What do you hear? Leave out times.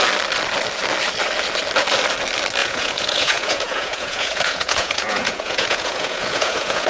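Inflated 260 latex twisting balloons being twisted and handled: continuous rubbing and squeaking of latex, with a few sharp clicks.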